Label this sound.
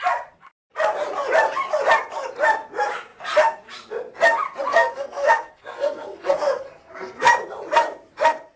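dog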